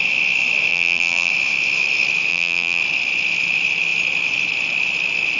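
Crickets chirping in a steady, unbroken high-pitched chorus.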